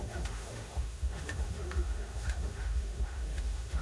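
Shellfish omelette batter sizzling on a wide, flat frying pan while metal spatulas scrape and clink against the pan a few times, over a low rumble.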